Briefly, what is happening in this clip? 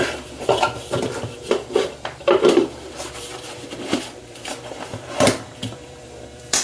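Hard plastic parts of a disco ball light being handled and fitted together: the clear dome clicking and knocking against the black base in irregular taps and clacks.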